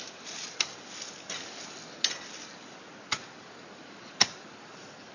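A handful of sharp, irregular clicks or knocks, about five, the loudest near the end, with light rustling in between.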